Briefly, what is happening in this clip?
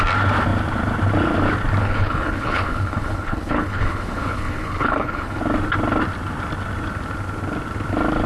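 Yamaha TT600R's single-cylinder four-stroke engine running at a steady pace on a dirt trail, with a few sharp knocks from the bike over rough ground.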